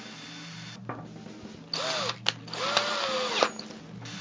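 Ryobi cordless drill run in two short bursts, about two and two and a half seconds in, each spinning up and winding down, with sharp clicks around them. The drill is making a pilot hole in a plastic tripod leg latch, stepping up through bit sizes.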